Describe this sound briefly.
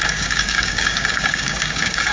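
Underwater ambience picked up by a camera on a speargun: a steady hiss with a faint constant tone, filled with dense, faint crackling clicks and a few soft low knocks.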